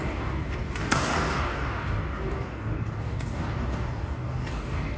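A badminton racket striking a shuttlecock once, a sharp crack about a second in that rings briefly in the hall, over a steady background hum; a few fainter hits follow.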